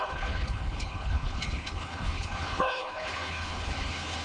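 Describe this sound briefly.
Air horn of a lead EMD SD40-2 diesel locomotive sounding the grade-crossing signal: four blasts.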